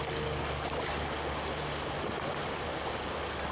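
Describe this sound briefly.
Steady rush of a creek's current over a riffle.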